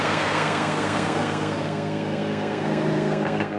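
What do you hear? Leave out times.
Single-engine light aircraft's propeller engine running with a steady drone over a rushing hiss, as the plane rolls across the sand and into the shallows.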